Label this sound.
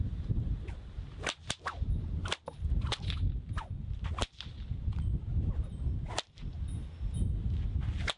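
whip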